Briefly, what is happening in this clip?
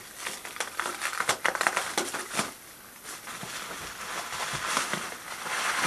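Clear plastic stretch wrap being pulled off a machine and bunched up by hand, rustling in irregular bursts.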